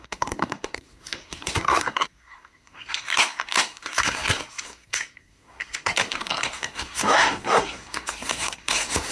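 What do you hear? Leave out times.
Hands packing a fabric toiletry bag: irregular rustling, scraping and light knocks as small plastic cases and bottles are handled and set in, with a zipper worked now and then.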